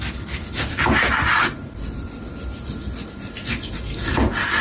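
Kitchen knife sawing through a tomato on a wooden cutting board, in two short bouts of strokes: one about a second in and another near the end.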